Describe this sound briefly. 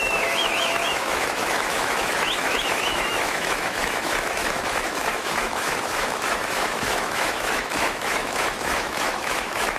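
Studio audience applauding steadily.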